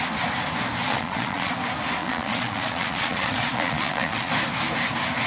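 Whiteboard eraser rubbing across a whiteboard in quick, steady back-and-forth strokes, wiping off marker writing.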